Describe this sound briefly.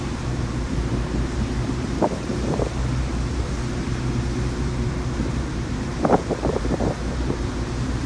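Ferry's engines and propellers running with a steady low drone and hum, under wind buffeting the microphone in gusts.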